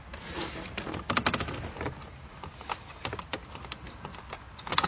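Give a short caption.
Irregular clicks, taps and rattles of a screwdriver and plastic interior trim as a Torx screw is driven in and console trim pieces are handled and pressed back into place.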